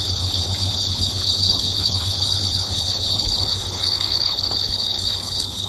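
A steady chorus of night insects chirping in a constant high-pitched drone, with a low steady hum underneath.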